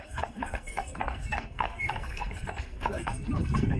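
Horse hooves clip-clopping at a walk on an asphalt road, an irregular run of hoof strikes from a pair of draught horses pulling a covered wagon.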